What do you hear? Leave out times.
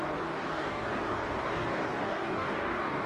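Boeing 787-9's twin turbofan engines running as the airliner rolls along the runway: steady, loud jet noise.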